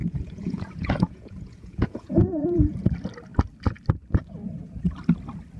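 Muffled underwater sound from a camera held below the surface: water gurgling and moving around the housing, with scattered sharp clicks and knocks. A brief wavering muffled tone comes about two seconds in.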